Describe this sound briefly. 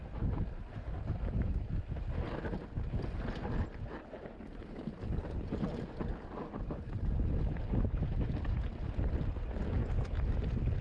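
A mountain bike rolling down a dirt singletrack trail, its tyres and frame giving a steady stream of rattles and knocks, with wind buffeting the microphone.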